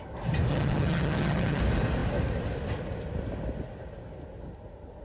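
Freight train rolling past at low speed, covered hopper cars rumbling along the rails. The sound swells about half a second in, then fades steadily as the train moves away.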